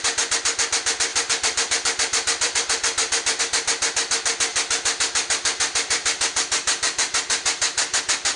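Hydraulic shop press pump working in rapid, even pulses, several a second, as the brake-press ram bends the steel flat-bar straps. The pulsing stops at the end and fades out.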